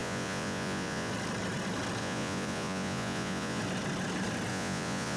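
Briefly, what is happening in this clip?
Case 115C tractor's diesel engine idling steadily, heard close up at the open engine bay, with a constant low hum.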